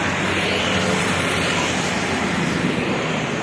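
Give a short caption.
Road traffic on a multi-lane street: a steady rush of tyres and engines.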